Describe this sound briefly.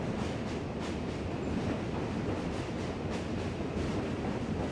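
R160A-2 New York City Subway train pulling out of the station.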